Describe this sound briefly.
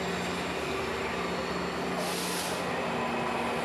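VRE commuter train's stainless bilevel passenger cars rolling slowly past on the track as the train pulls in, with a steady low hum underneath.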